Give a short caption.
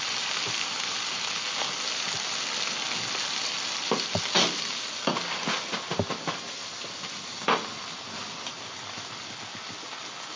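Minced meat sizzling on a large steel tantuni griddle, a steady frying hiss.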